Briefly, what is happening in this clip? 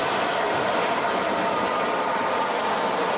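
Steam hissing from the Merchant Navy class steam locomotive Clan Line, a steady hiss that grows gradually louder.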